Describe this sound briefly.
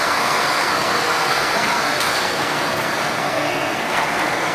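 Steady machinery din of a board production line's sanding and edging section: belt-driven roller conveyor and processing machines running together as a board travels along the rollers.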